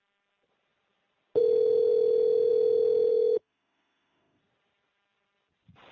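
Telephone ringback tone: one steady, slightly warbling ring of about two seconds, starting and stopping sharply, with silence before and after. It is the sign that the called phone is ringing and has not yet been picked up.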